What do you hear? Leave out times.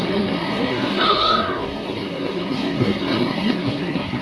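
Passenger train coaches running past on the track, a steady rumble of wheels on the rails.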